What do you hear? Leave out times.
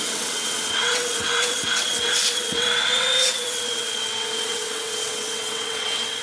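Hoover WindTunnel Max upright vacuum cleaner running with a steady motor whine.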